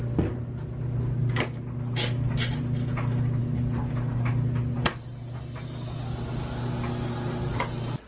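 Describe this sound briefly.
Top-loading washing machine running: a steady low motor hum with scattered clicks.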